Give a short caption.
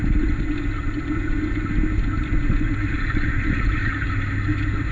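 Steady low hum and water rush picked up underwater in a large fish tank, the drone of the tank's water circulation, with a faint constant high tone above it.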